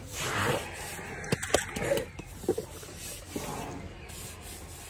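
Elephants moving and feeding right beside the microphone: rough rubbing and rustling, with a few sharp cracks about one and a half seconds in and again a little later.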